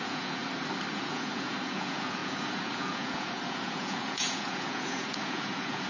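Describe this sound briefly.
Aquarium filter running with a steady low hum, broken by a few sharp clicks.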